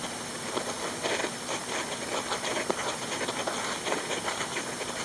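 Roborovski dwarf hamster digging fast in sand: a rapid, continuous scratching patter of paws and flicked sand.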